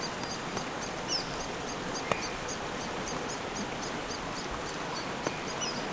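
A small bird chirping steadily, short high chirps at about three to four a second, over an even outdoor background hiss.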